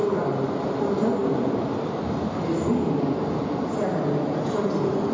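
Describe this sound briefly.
E5-series Shinkansen train pulling out of a station platform and running away down the track.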